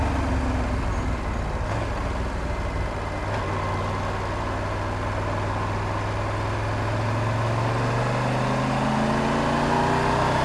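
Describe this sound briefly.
Triumph Tiger 1200 Rally Pro's inline three-cylinder engine pulling along a twisty road, its note rising and falling slowly as the rider opens and closes the throttle, over wind and road noise.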